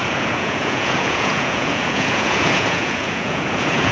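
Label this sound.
ocean waves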